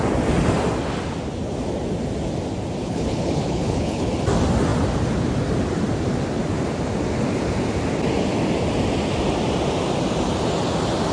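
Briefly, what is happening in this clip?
Ocean surf breaking and washing up a sandy beach, the rush of water swelling louder several times and easing between waves.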